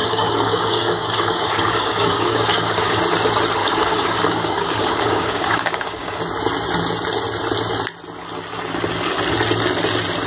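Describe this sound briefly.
Water running steadily into a plastic mop bucket, filling it with foaming cleaning solution.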